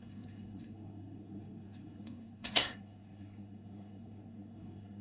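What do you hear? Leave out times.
Light clicks and clatter of kitchen utensils handled on a countertop, with short scraping patches as a pizza cutter wheel runs through rolled dough, over a steady low hum.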